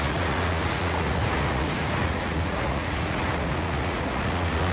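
Tour boat under way: water rushing and splashing along the hull over a steady low engine hum, with wind buffeting the microphone.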